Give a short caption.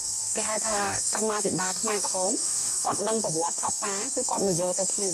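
A person talking steadily, phrase after phrase, over a constant high-pitched hiss.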